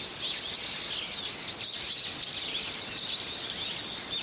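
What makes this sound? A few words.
birds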